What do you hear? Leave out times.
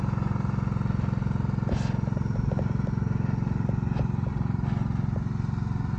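Scotts 15 hp lawn tractor engine running steadily as the tractor is driven across grass.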